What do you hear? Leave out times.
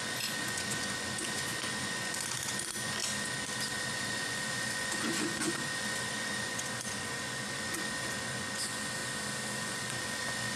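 Brief hissing arcs from TIG tack welds fixing a stainless socket onto a thin-wall stainless pipe, over a steady high tone.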